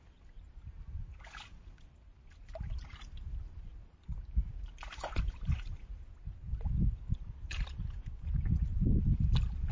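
Hands groping and splashing in shallow muddy water while feeling for fish: several short splashes and slops over a low rumble.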